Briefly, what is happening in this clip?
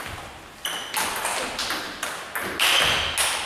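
Table tennis rally.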